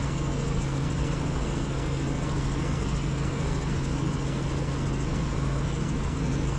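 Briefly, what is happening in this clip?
Helicopter running steadily in flight: a loud, constant engine and rotor drone with a strong low hum.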